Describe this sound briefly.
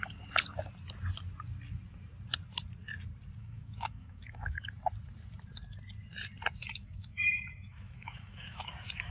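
A long-tailed macaque biting and chewing soft ripe fruit close up, with many small irregular clicks of its mouth and teeth.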